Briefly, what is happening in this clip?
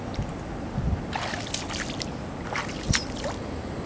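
Bare feet wading through shallow muddy water, splashing and sloshing in bunches of steps, over a steady background hiss.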